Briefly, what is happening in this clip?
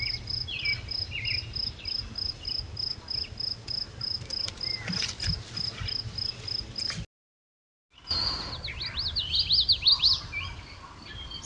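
Woodland ambience from trail camera clips.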